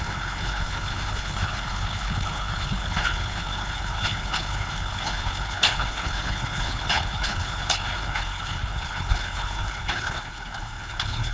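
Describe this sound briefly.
Tractor engine running steadily as it pulls a tillage implement through dry ploughed soil, with a few light clicks over the steady rumble.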